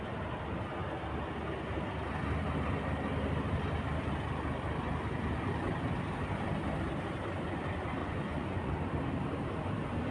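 Steady city street traffic noise: vehicle engines and tyres running without a break.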